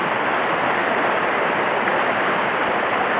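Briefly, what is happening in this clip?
A rocky mountain stream rushing over boulders in small whitewater cascades: a steady, even rush of water.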